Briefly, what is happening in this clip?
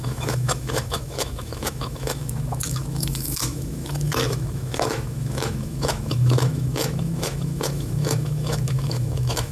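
Close-miked chewing of crunchy green papaya salad: a steady run of wet crunches and mouth clicks.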